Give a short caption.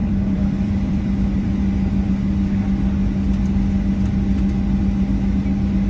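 Steady cabin noise inside a Boeing 737-700 with its CFM56-7B jet engines running, a constant low hum under a rushing haze, with no change in level.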